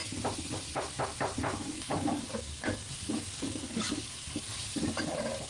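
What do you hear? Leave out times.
Sliced onions sizzling as they fry in oil and ghee in a kadai, stirred with a steel ladle that clacks and scrapes against the pan again and again. The onions are being fried until they start to change colour.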